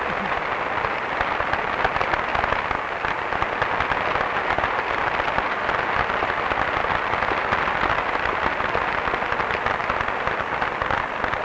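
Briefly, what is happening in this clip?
Large crowd applauding steadily, a dense patter of many hands clapping that starts and cuts off abruptly.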